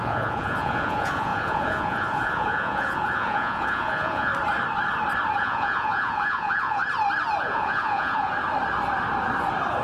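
Emergency vehicle siren on a fast yelp, about five sweeps a second. A second siren tone slides down in pitch about three-quarters of the way through.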